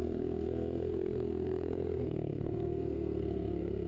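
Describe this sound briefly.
Kawasaki KLX110's small four-stroke single-cylinder engine running under way, its pitch rising and falling with the throttle.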